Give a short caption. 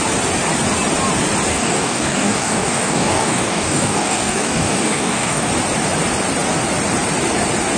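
Waterfall cascading down rock steps into a pool: a steady rush of falling water.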